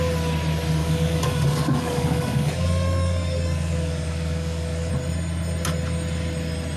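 Flatbed tow truck running, a steady low drone with a thin whine over it. A brief clatter about one and a half seconds in and a sharp click a few seconds later.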